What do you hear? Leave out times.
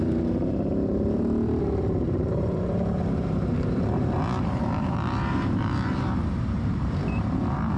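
Can-Am ATV engine working hard in muskeg mud, revving up and down with its pitch rising and falling.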